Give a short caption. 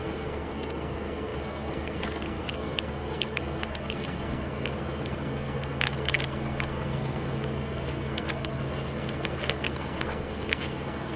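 A steady low mechanical hum, with scattered short sharp clicks and crunches from cats eating dry food off plates on the pavement.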